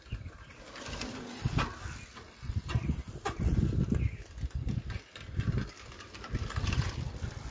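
Bicycle being ridden, with uneven low rumbling and a few sharp clicks or rattles.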